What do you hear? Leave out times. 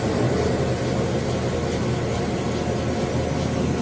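Roto 360 XL rotary carpet extraction tool running steadily: its motor spinning the cleaning heads across wet carpet, with the even rush of vacuum suction through the hose.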